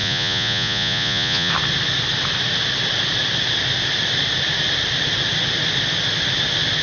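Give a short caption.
A chorus of insects keeps up a steady, unbroken high drone.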